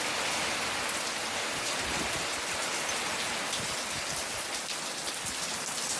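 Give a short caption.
Heavy rain pouring steadily in a storm, an even hiss.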